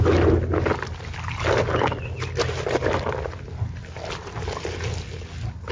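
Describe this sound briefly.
Wet clothes being hand-scrubbed and squeezed in a plastic bucket of soapy detergent water: the water sloshes and the fabric squelches in uneven strokes.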